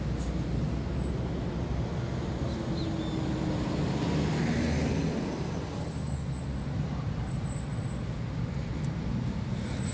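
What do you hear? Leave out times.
Steady motorway traffic noise, a continuous rumble of passing cars and buses.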